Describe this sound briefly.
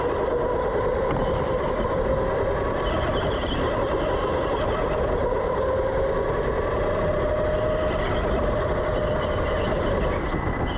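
Electric go-kart motor whining under way.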